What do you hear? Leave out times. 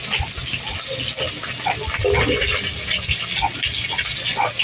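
Fish frying in hot oil in a karai: a steady sizzle, with scattered clicks and scrapes over it.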